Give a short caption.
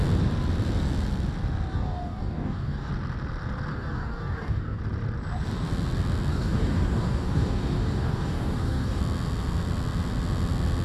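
An RC model SR22 trainer plane in flight, heard from its onboard action camera: a loud, steady rush of wind and propeller noise.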